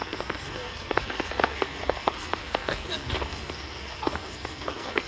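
Distant fireworks crackling: a faint, irregular stream of small pops and snaps from crackling stars, over a low background rumble.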